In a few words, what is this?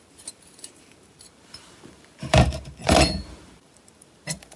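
liquid pouring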